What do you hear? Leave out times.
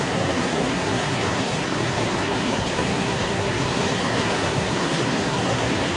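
Steady rushing of a creek: an even hiss of running water that does not change.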